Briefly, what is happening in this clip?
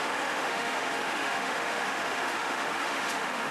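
Metal lathe running with the chuck spinning: a steady mechanical whir and hum.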